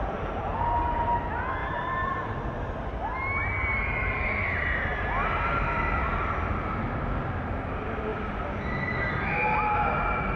berlin, voltairestr. - christmas market sounds in courtyard
courtyard revisited 1y later. tuning into the diffuse sound field created by echoes and reflections from the nearby christmas market fun fair.